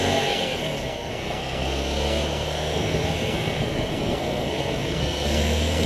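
Motorcycle engine running under way, its pitch rising as the bike accelerates at the start, then holding fairly steady.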